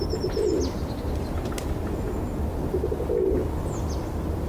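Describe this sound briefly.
Birds calling outdoors.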